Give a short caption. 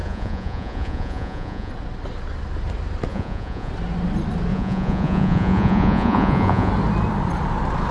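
Road traffic: car engines running by on the street.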